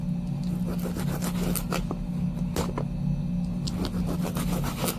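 Kitchen knife slicing through a bundle of dried Chinese sausages (lap cheong) on a paper plate: quiet, irregular cuts and taps of the blade against the plate, with one sharper click about halfway through. A steady low hum runs underneath.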